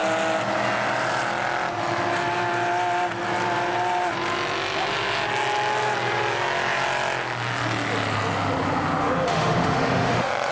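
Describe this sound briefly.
Sports-prototype and GT race cars passing at speed, engines at high revs with their pitch rising and falling as they go by. The sound changes abruptly a few times, and there is some tyre squeal.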